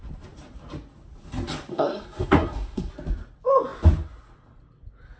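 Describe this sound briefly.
Cardboard shipping box being handled and opened: rustling and scattered knocks of cardboard.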